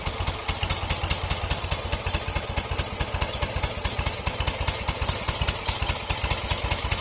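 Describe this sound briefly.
Moto Guzzi V7 850 GT California's air-cooled 90-degree V-twin idling steadily, with an even exhaust beat.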